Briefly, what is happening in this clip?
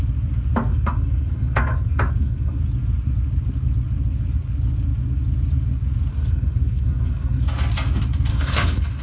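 A truck engine running steadily with a low rumble.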